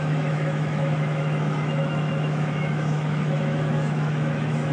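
Steady road and engine noise inside a car cruising at highway speed, with a constant low hum under it.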